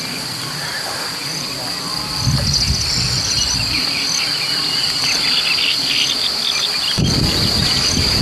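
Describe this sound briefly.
Insects chirring steadily in a grassy meadow, a high, even drone, with a few faint bird chirps.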